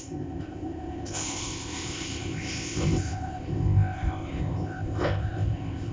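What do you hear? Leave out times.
Cabin sound of a Bolloré Bluebus 12-metre electric bus on the move.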